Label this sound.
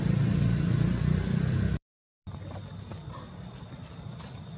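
engine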